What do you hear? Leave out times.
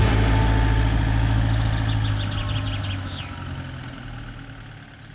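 A Rapido motorhome towing a twin-axle box trailer drives away.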